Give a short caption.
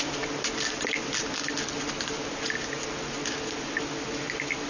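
Paper card being handled.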